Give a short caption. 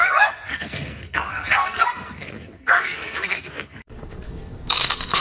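A small dog snarling and growling in short bursts, teeth bared at a person's hand.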